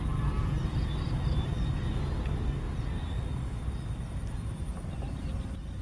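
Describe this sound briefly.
Steady low rumble of wind on the microphone.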